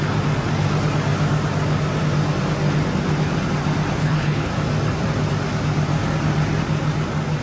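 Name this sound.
machine hum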